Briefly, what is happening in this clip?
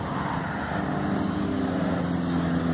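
A procession of motorcycles riding past one after another at low speed, engines running.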